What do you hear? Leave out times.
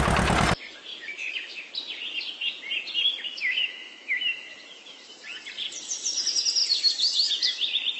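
Small birds chirping and singing throughout.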